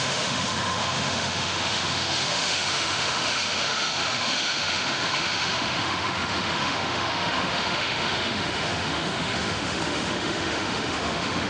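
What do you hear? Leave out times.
Union Pacific mixed freight train passing close by.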